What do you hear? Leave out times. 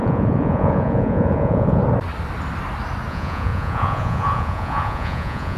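Outdoor background noise with a steady low rumble like distant traffic.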